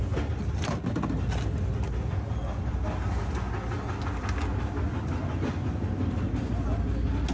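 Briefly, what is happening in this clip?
Steady low rumble of store background noise.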